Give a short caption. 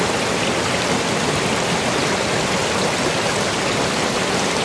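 Shallow rocky stream running over stones and small riffles, a steady, even rush of water.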